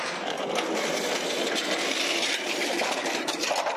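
Two rocker covers on small wheels rolling down a rusty steel channel ramp, a steady, loud rolling rattle of wheels and metal on steel.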